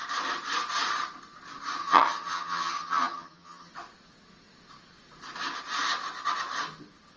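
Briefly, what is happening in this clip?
Sandpaper rubbed by hand over the wood of an old fireplace mantle in quick back-and-forth strokes, in five spells with short pauses between, muffled.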